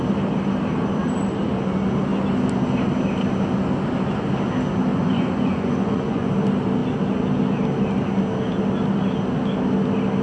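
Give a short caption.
A steady mechanical hum: several held low tones over an even rush of noise, unchanging throughout.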